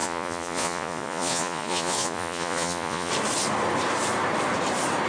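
Steady distant city background noise, with short high rustling hisses on top, about two a second.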